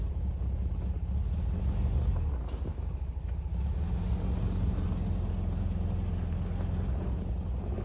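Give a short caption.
Classic VW Beetle's air-cooled flat-four engine running steadily.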